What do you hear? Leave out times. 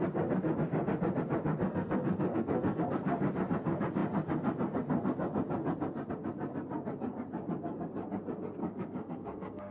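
Steam train on the move, sounding as a dense, loud noise with fast, even beating: NSWGR 35 class steam locomotives working a double-headed train.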